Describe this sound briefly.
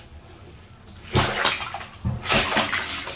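Bathwater sloshing and splashing in a tub as feet in wet Nike Air Max trainers kick and rub through bubble bath, with short squeaks of wet trainer rubber against the bath.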